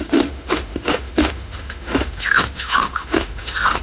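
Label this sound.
ice chewing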